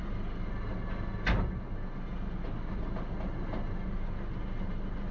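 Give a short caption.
Recovery truck's winch and engine running steadily as a car is hauled up the flatbed.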